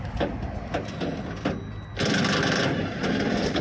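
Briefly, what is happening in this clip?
Hands and tools working in an open electrical distribution box.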